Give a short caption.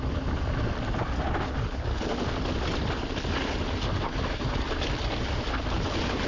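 Wind rushing over the microphone of a mountain bike's action camera, a heavy steady rumble, with scattered knocks and rattles from the bike as it rides downhill over rough ground.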